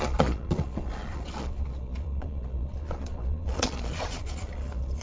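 Cardboard shipping box being handled and opened: rustling and scraping of cardboard and packing, with a few sharp clicks.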